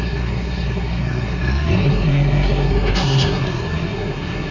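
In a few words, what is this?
vehicle engine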